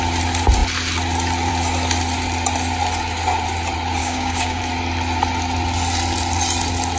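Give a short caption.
Fish pieces frying on an oiled iron tawa, a steady sizzle, with scattered clicks of metal tongs as pieces are lifted onto a plate.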